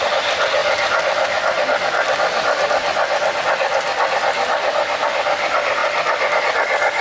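Three-rail O-scale model trains running on the track, led by a streamlined model steam locomotive, with a steady, fast, even rhythm.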